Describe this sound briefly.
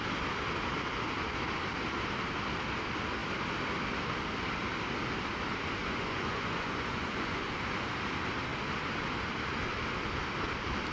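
Large waterfall: heavy water falling and crashing onto rock, a steady, loud, even rush with no let-up.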